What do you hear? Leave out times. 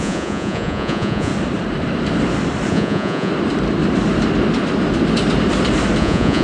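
New York City Subway Kawasaki R160B train pulling into an elevated station.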